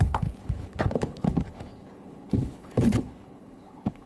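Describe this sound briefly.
Irregular small knocks, crackles and crinkling over a faint steady hum.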